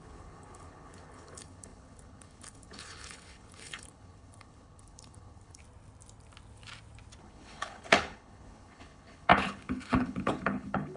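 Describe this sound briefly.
Soft wet squishing as hands rub oil and spices into raw chicken breasts.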